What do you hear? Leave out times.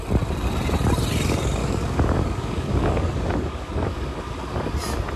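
Steady low rumble of a moving vehicle, with scattered knocks and rattles.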